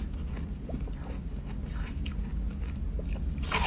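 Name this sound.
ice eating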